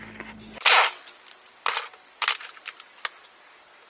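Metal shop tools clanking against a chainsaw crankcase on a workbench: one loud clank about a second in, followed by a handful of sharper clicks and knocks as a tool is fitted onto the case.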